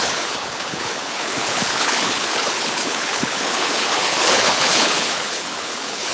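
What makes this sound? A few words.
ocean waves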